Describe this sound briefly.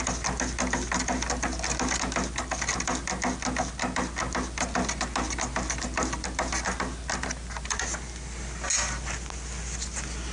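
A hand screwdriver driving a screw into a solar panel's plastic mounting bracket on a metal tower frame. It makes a series of small clicks and taps.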